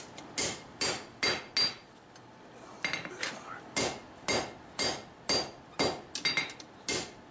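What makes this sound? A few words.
hammer on anvil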